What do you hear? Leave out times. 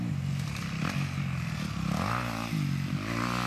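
Honda CRF single-cylinder four-stroke motocross bike ridden hard on a dirt track. The engine revs up and drops back over and over with throttle blips and gear changes through jumps and corners.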